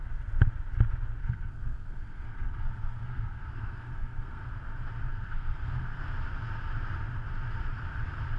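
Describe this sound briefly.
Wind rushing over a handlebar-mounted action camera on a fast road-bike descent.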